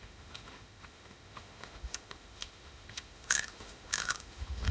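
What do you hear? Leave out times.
Cooked crab being bitten and chewed, the shell cracking between the teeth: scattered small crunches.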